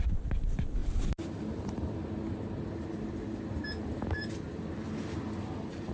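A checkout barcode scanner beeps twice, about half a second apart, over the steady hum of the shop. Before that, about a second and a half of loud knocks and rustling from handling.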